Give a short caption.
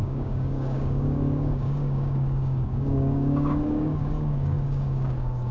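Mazda MX-5's four-cylinder engine heard from inside the cabin, driven hard round a cone course.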